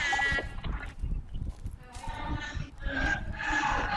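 Children's voices heard through a video call: a drawn-out, high call near the start and more drawn-out calling in the second half, over a low rumble of microphone noise.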